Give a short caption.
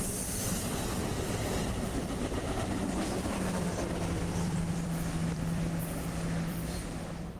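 NJ Transit commuter train of multilevel coaches passing close by at speed, with a loud rush of wheels on rail.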